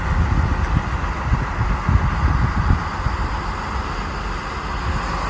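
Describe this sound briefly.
A steady low rumble of a car heard from inside the cabin.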